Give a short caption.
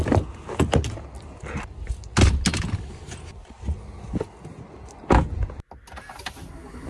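Getting into a pickup truck: a string of thunks, clicks and knocks from the door and a bag set down on the seat.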